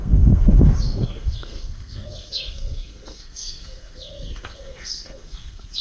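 Small birds chirping in short, high, falling notes, repeated every half second or so, over faint low cooing. A brief low rumble comes in the first second.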